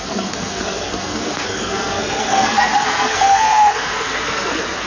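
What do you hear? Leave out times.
Steady rushing outdoor noise.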